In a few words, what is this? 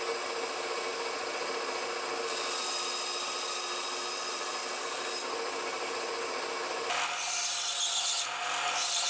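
band saw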